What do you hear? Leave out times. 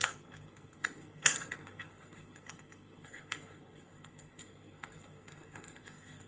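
Small plastic-and-card package for an airsoft hop-up rubber being opened by hand.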